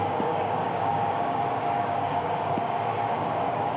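CNC plasma table running: a steady, loud hiss with a hum in it, and a few faint ticks.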